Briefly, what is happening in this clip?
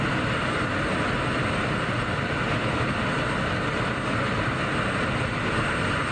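Loud, steady jet noise from a parked Boeing 747, Air Force One, running on the ramp.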